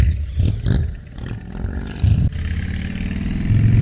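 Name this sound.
motorcycle engine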